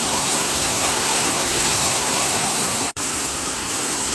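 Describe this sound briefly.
Fountain jets splashing steadily into the basin, a constant rushing hiss of falling water.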